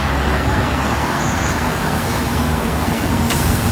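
Honeybees from a freshly installed package buzzing in a steady low hum, with a single sharp click about three and a half seconds in.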